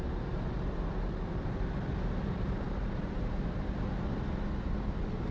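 Turbocharged Honda car cruising at steady speed: an even, low engine and road drone heard from inside the cabin, with a faint steady hum in it.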